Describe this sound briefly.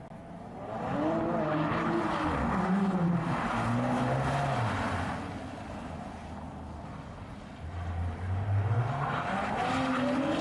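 Jaguar F-Type coupe's V6 revving hard in four long bursts while spinning donuts, the engine note rising and falling within each burst over the hiss of tyres spinning and sliding on wet concrete. Between bursts the engine drops back to a low steady drone.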